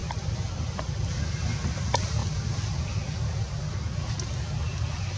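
Steady low rumble of background noise, with a few short, sharp clicks scattered through it.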